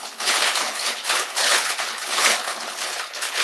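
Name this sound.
plastic bag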